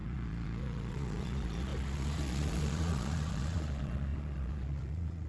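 A motor scooter's engine runs steadily as it rides through floodwater, its wheels splashing and spraying water. The splashing is loudest in the middle, then dies away as the scooter rolls onto dry paving, leaving the engine.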